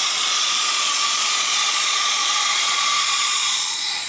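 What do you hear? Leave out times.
Automatic tool change on a 1325 ATC CNC router.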